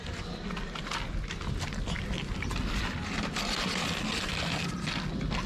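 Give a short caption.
Cats eating dry kibble from plastic trays.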